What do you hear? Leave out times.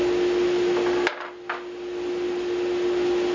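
Table saw crosscutting cherry drawer fronts, running with a dust collector's steady hum.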